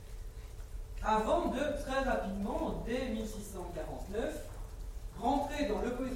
Centre, Ottignies-Louvain-la-Neuve, Belgique - A course of antic history
A course of antic history, in the Agora auditoire.
Ottignies-Louvain-la-Neuve, Belgium